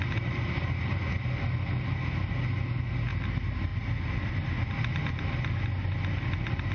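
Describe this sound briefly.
Pratt & Whitney R-985 radial engine of a DHC-2 Beaver floatplane running at power, heard first from outside over a rushing noise.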